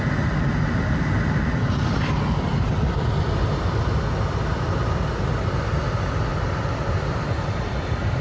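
Steady engine and tyre rumble heard from inside a car's cabin as it drives slowly along a wet dirt road.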